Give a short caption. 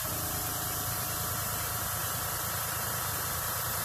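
Master Airbrush gravity-feed airbrush blowing a steady hiss of compressed air over alcohol ink on paper.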